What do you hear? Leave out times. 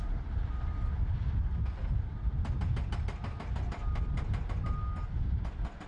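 Volvo L350F wheel loader's heavy diesel engine running hard as it works and carries rock, with a reversing alarm beeping in regular pulses for stretches.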